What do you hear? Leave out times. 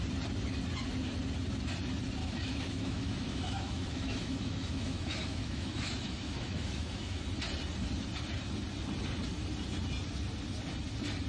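Freight train's covered boxcars rolling past close by.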